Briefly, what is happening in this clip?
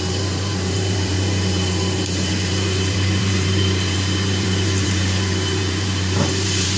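Engine of a Bobcat stand-on mini track loader running steadily at an even speed, with a low, constant hum.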